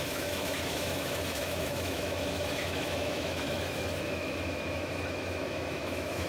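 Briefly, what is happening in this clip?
A cleaver chopping on a wooden chopping block.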